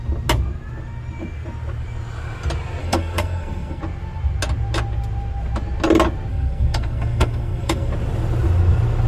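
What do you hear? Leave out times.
Scattered sharp metallic clicks and taps of a wrench turning the mounting bolt of a seatbelt retractor on a minivan's steel body panel.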